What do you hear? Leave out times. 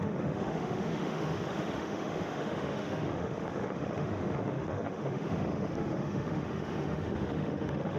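Ocean surf breaking and washing up a sandy beach, with strong wind buffeting the microphone.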